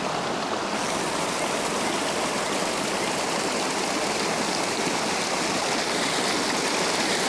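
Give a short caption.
Creek water rushing steadily over rocks at a rapid and a small waterfall, a continuous even roar of flowing water.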